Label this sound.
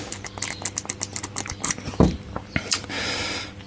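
key in lock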